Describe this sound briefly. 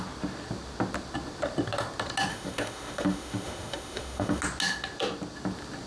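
Silicone stretch lid being pulled over a glass mixing bowl: irregular light clicks and taps of the lid and fingers against the glass.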